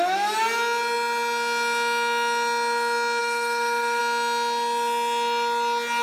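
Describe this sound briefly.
Sentry 10V outdoor warning siren winding up from silence.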